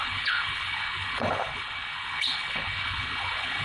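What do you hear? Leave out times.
Slide sandals slapping and clicking on a tiled floor as someone steps about: about half a dozen sharp, unevenly spaced slaps over a steady hiss.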